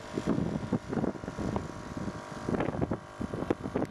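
Toyota Land Cruiser driving over desert sand dunes, heard from on board: a low engine and tyre rumble with irregular bumps and jolts, and wind buffeting the microphone.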